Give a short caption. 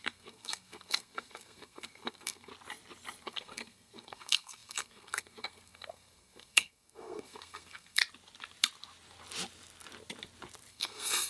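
Close-miked eating: a person biting into and chewing a plant-based mushroom burger, with irregular wet mouth clicks and soft crunches.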